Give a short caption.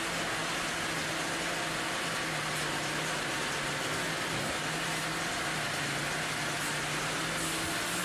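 Horizontal band sawmill running and sawing through a log: a steady, loud machine noise with motor tones that shift in pitch.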